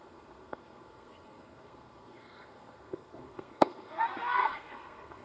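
A cricket bat strikes the ball with a single sharp crack about three and a half seconds in. Players' voices follow at once, shouting calls as the batters set off for a run.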